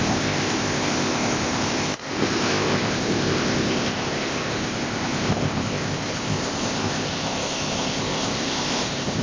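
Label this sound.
waterfall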